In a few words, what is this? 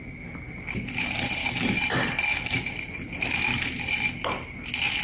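ice in glass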